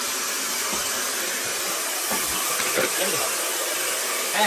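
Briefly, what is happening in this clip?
Steady rushing air noise of a small blower motor running at constant speed.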